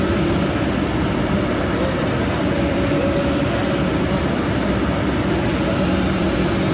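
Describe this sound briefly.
Kobelco SK200 excavator's diesel engine running steadily at a high, even speed while the machine sits on a self-loader truck's deck.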